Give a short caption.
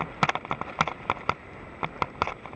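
Full-suspension mountain bike (Mongoose XC Salvo Comp) rolling over a rough sandy dirt track, rattling and clattering with many sharp, irregular clicks as it hits bumps and grit, over steady wind noise on the microphone.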